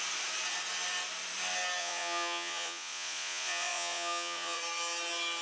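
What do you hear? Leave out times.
A handheld power cutting tool running loaded as it cuts the sheet-metal floor of a Jeep TJ's body tub from underneath, with a steady high-pitched whine that wavers and sags in pitch as the cut bears down.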